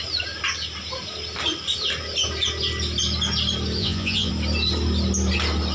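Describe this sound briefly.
Small birds chirping, many short high calls.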